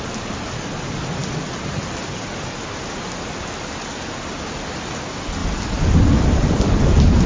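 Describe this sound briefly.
Steady rain with rolling thunder.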